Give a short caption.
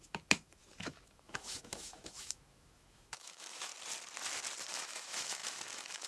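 Parcels being unboxed by hand.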